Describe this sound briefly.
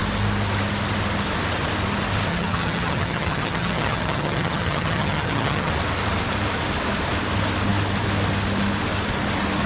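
Small rocky stream rushing and splashing down a short cascade, a steady full rush of water. A low steady hum lies underneath, fading and returning.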